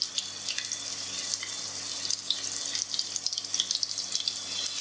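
Marinated chicken and vegetable kebab skewers frying in hot oil in a nonstick pan: a steady sizzling hiss with many small crackling pops.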